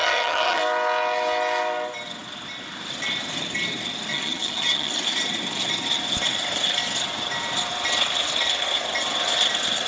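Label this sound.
locomotive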